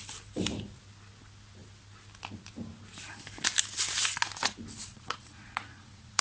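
Paper pages of a small printed user manual rustling as they are handled and turned, in short crinkly strokes that are busiest about two and a half to four and a half seconds in.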